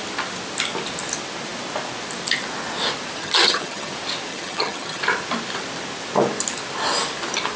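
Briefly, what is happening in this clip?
Close-miked eating sounds: chewing and wet mouth clicks, with scattered irregular clicks and a few louder sharp ones.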